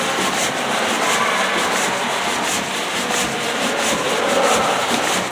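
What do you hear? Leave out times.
Hand-cranked cardboard automata running: cardboard and wooden moving parts rubbing and scraping steadily as the cranks turn.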